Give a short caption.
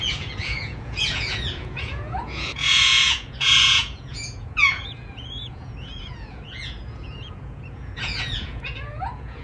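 Birdsong.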